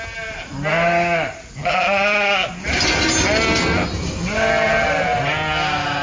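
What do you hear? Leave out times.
Several sheep bleating over and over, the calls overlapping at times.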